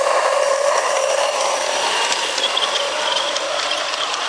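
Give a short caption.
G-scale garden-railway steam locomotive running on its track: a steady whine with fine clicking of wheels over the rails.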